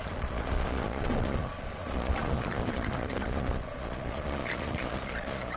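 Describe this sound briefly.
Auto-rickshaw engine running with road and wind noise while riding along.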